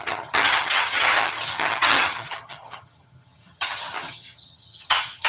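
A large flexible sheet rustles and crackles loudly as it is lifted and handled, then after a short pause a hand trigger spray bottle sprays in a quick string of short hisses.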